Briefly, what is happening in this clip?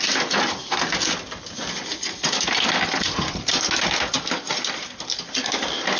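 Irregular clicking, rattling and rustling of cables, plastic connectors and tools being handled inside a steel desktop computer case.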